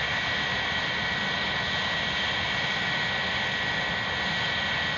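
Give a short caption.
English Electric Lightning F6 jet fighter's Rolls-Royce Avon turbojets running on the ground with the aircraft standing still: a steady high whine over a broad rumble.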